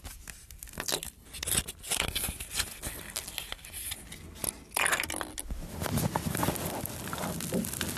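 Thin clear plastic wrapper of a Trolli Planet Gummi crackling and tearing as it is peeled off the gummy ball by hand, in sharp irregular crackles. A louder stretch of crackling comes about four and a half seconds in, followed by softer rustling.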